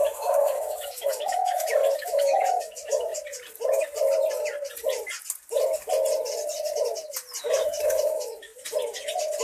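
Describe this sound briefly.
Male tangerine Eurasian collared dove cooing over and over in low, rolling phrases with short pauses.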